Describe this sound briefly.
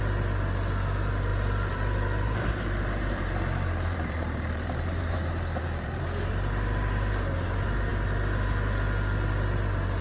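Heavy diesel engine of earthmoving machinery running steadily, a loud low drone that swells and eases slightly now and then as the load changes.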